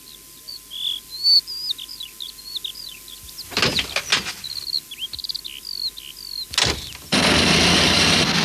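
Birds chirping in the background, broken by a few sharp clicks and clunks like a van door being shut. About seven seconds in, a small van's engine starts abruptly and runs with its pitch rising as the van pulls away.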